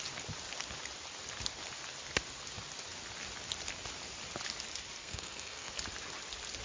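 Rain falling in woodland: a steady hiss with many scattered sharp ticks of drops landing close by.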